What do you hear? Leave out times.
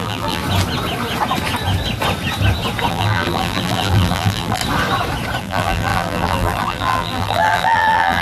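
Chickens clucking around a farmyard, with a rooster crowing.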